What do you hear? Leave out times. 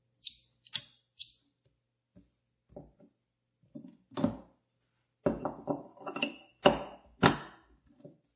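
Handling of a chrome Ronson butane gas lighter.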